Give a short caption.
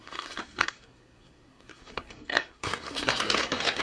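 Plastic parts bags rustling and crinkling as they are handled.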